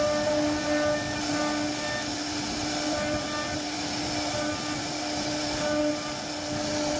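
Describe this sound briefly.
CNC router spindle running steadily with a whine, its bit carving a relief pattern into a wooden panel, with the hiss of cutting over it.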